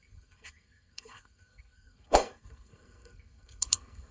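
A single sharp knock of a metal spoon against a cooking pan about two seconds in, then a quick pair of sharp clicks near the end, over a faint quiet background.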